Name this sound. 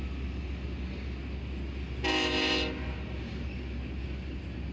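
train horn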